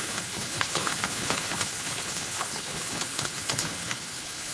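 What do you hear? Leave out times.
Red-legged partridge call bird (reclamo) calling.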